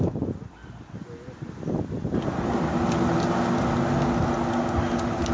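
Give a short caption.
Outdoor street noise: low gusts of wind rumbling on the microphone.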